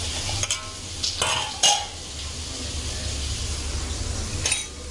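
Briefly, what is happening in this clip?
Chopped tomatoes and onions sizzling in oil in a steel kadhai, stirred and scraped with a metal slotted spatula.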